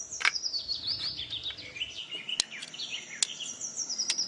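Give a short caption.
Birds chirping and calling.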